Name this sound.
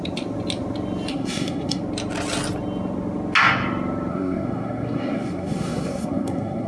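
cutting machine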